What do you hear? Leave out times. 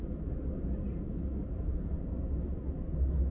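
Light-rail tram running, heard from inside the car.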